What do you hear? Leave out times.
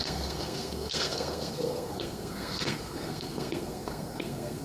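Close-miked biting and chewing of soft cheese bread, with many short mouth clicks and smacks scattered irregularly throughout.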